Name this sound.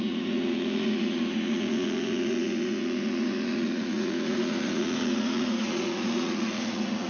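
tractor engine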